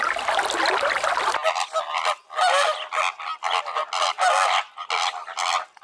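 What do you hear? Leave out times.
Many birds calling over one another in a dense, continuous chatter.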